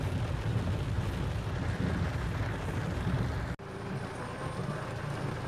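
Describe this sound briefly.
Car driving on a wet dirt road in rain, heard from inside the cabin: a steady engine hum under tyre and rain noise.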